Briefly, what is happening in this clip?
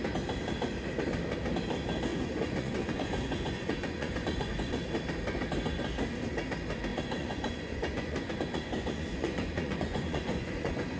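Freight cars of a Union Pacific manifest train rolling past at steady speed: a continuous rumble of steel wheels on rail with clickety-clack over the rail joints.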